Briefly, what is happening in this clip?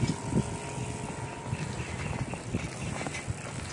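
Wind buffeting the microphone and road noise of riding along an asphalt road.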